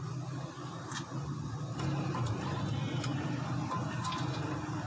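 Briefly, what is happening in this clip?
Rusty front brake caliper and pads being worked off a disc rotor: a few light metal clinks.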